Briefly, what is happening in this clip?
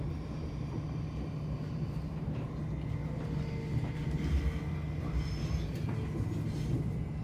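Cabin noise of an SOB Traverso (Stadler FLIRT) electric train rolling slowly into a terminus station: a steady low running hum with faint steady whines. Clicks and knocks from the wheels over rail joints and points come throughout.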